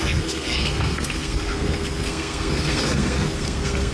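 Water lapping and slapping against a boat's hull, with wind on the microphone as a low rumble and scattered small clicks and splashes; a faint steady hum runs underneath.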